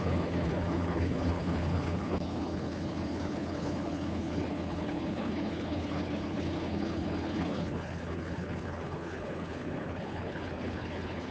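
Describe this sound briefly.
Steady mechanical hum of airport ground equipment: a low drone under several fixed tones.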